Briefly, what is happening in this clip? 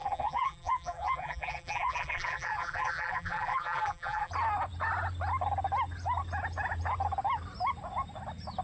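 White-breasted waterhens calling.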